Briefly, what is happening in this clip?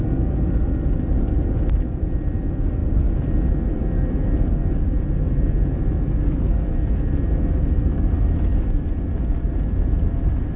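Airbus A321 jet engines spooling up to takeoff thrust, heard from inside the cabin.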